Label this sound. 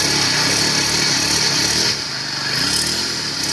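brush cutter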